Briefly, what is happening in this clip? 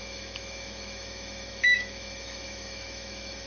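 Microwave oven humming steadily, with three short keypad beeps as the cooking time is set.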